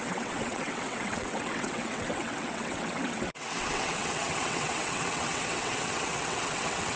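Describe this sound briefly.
Rushing water of a stream, a steady even noise.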